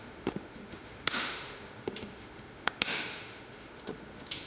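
Nail nippers snapping off old nails in a boot's heel seat: two sharp cracks about a second and a half apart, with a few lighter clicks of the tool between them. The nails are being clipped down so that new leather can be laid over them.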